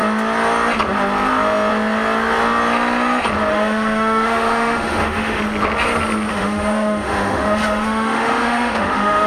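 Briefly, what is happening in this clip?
BMW M3 E30 Group A rally car's four-cylinder engine at full race pace, heard from inside the cabin: it climbs in pitch through each gear and drops back at every shift, again and again.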